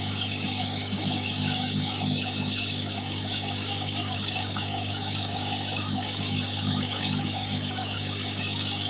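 Steady low machine hum with a faint high whine, and one small click about five and a half seconds in.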